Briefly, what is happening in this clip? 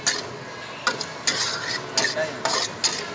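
Metal spatula scraping and clanking against a steel wok in irregular strokes as beef with lemongrass and chillies is stir-fried, the food sizzling underneath.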